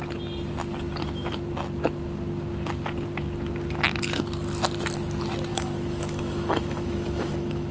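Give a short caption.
Close-miked eating with the hands: wet chewing and lip-smacking, with sticky squelches as curry-soaked rice and chicken are torn and mixed by hand.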